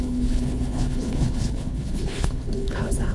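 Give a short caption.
Soft whispering, with faint steady tones held underneath.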